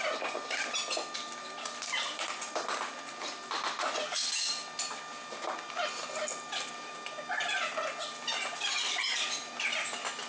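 Irregular knocks and clanks of heavy wooden cribbing blocks and tools being set and shifted on a concrete floor under a locomotive truck that hangs from a crane.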